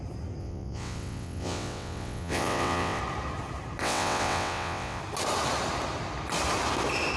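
Badminton rackets striking a shuttlecock in a doubles rally: four sharp smacks about a second and a half apart, each echoing in a large hall.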